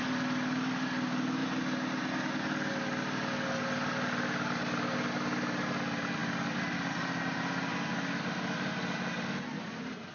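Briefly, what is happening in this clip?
Predator 670 V-twin engine of a John Deere 214 mud mower running under way.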